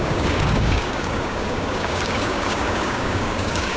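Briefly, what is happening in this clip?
Wind buffeting the microphone over sea waves washing against the shore rocks, with a few faint clicks.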